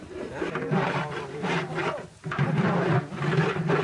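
A long metal ladle stirring and scraping a thick spinach-and-fish mash around a large aluminium cooking pot, with people talking in the background.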